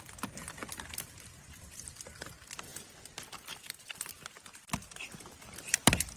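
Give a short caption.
A cat chewing food, with irregular wet crunching clicks, a few of them sharper and louder than the rest.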